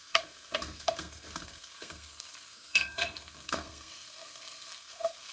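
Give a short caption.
Sliced onions sizzling in hot oil in a nonstick wok, with a wooden spoon scraping and knocking against the pan as they are stirred. They are being sweated with a pinch of salt to soften rather than brown.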